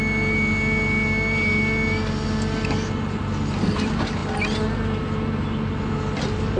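John Deere 1010G forwarder's diesel engine running steadily. A high steady whine cuts off about one and a half seconds in, and a few short knocks come in the middle and near the end.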